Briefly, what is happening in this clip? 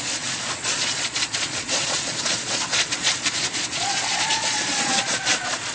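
Garden hose spray nozzle jetting water onto a freshly plucked chicken carcass to rinse it.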